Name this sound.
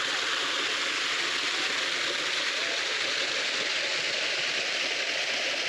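fountain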